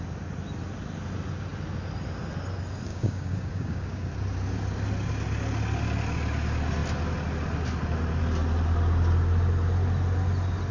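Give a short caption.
Road traffic at a roundabout: a steady wash of noise.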